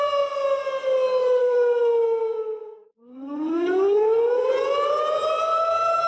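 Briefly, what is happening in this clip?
Tornado warning siren wailing.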